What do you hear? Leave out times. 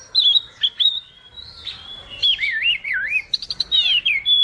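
Songbirds chirping and twittering: a busy run of quick, high notes that sweep up and down, broken by a few short lulls.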